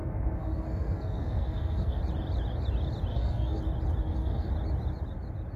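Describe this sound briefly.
Steady low outdoor rumble.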